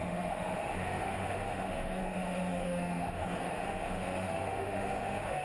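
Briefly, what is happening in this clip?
Harley-Davidson Sportster 1200's V-twin engine running under way, its pitch stepping and gliding up and down several times as the bike changes speed, over a steady rush of wind and road noise.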